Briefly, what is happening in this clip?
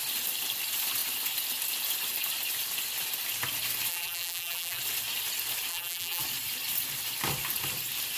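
Ilocos longganisa sausages sizzling steadily as they fry in a nonstick pan. A few sharp clicks come from metal tongs and a knife against the pan as the sausages are turned and cut.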